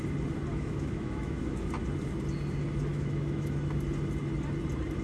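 Steady cabin drone of a Boeing 737-900ER taxiing, its CFM56-7B turbofan engines at low taxi power, heard inside the cabin over the wing: a low hum with two steady tones and a few faint clicks of cabin rattle.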